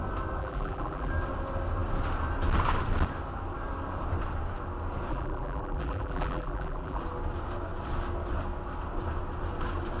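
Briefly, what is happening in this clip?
Iveco Urbanway 12 city bus standing with its engine idling, a steady low drone.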